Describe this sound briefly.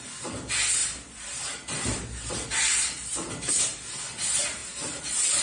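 Hand plane shaving a wooden table leg clamped in a vise to cut its taper.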